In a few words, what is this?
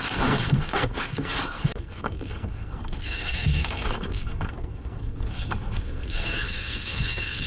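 fishing reel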